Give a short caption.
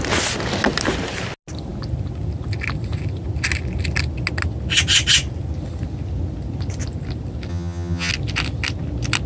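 Two cats crunching dry kibble, with scattered short crisp crunches.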